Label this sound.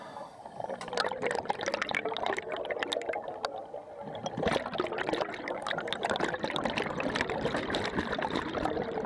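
scuba bubbles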